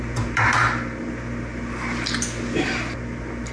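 Kitchen clatter while food is plated: one sharp knock about half a second in, then a few light clicks, over a low steady hum.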